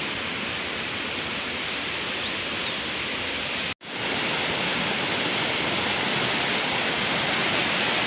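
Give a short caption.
Steady rush of a swollen, muddy river running high after heavy rain.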